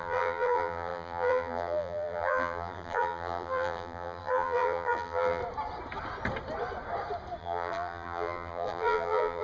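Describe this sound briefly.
Search-and-rescue dog barking.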